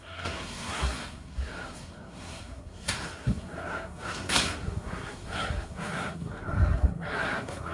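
A person's heavy breathing close to the phone's microphone: quick, repeated breaths in and out. A few soft bumps from the phone being handled.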